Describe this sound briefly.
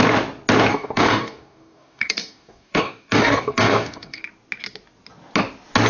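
Brass-headed hammer striking a steel socket to drive a 3D-printed plastic gear onto a keyed shaft: about ten sharp blows at irregular intervals, some in quick pairs, before the hammering stops.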